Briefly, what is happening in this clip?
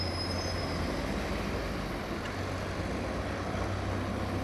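Tram running on street track.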